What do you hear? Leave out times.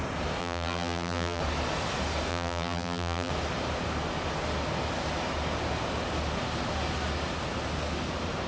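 Coco Yachts Coastal Cruiser 300 fast ferry catamaran manoeuvring on its MJP waterjets. The churned wash makes a steady rush of water over a constant low drone.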